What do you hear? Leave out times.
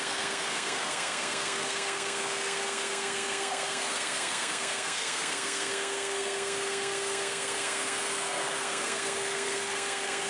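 EPS styrofoam recycling pelletizer line running: extruder, strand cooling trough and strand pelletizer cutter make a loud, steady machine noise. A humming tone runs through it and drops out briefly a few times.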